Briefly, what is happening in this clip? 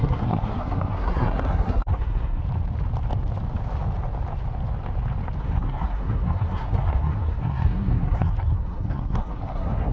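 Wind buffeting the microphone: a loud, steady low rumble with crackle.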